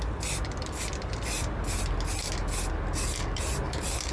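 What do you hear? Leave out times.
Aerosol spray can of blue metallic paint spraying onto a plastic part in many short, rapid hissing bursts.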